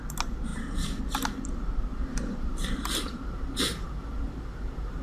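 A handful of short, separate computer-mouse clicks as browser tabs and pages are switched, over a steady low hum.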